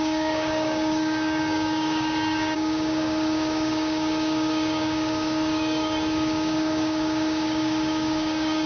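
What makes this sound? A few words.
machinery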